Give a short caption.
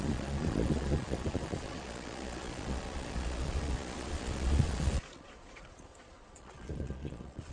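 Outdoor wind gusting over the microphone in uneven low surges, under a faint steady hum.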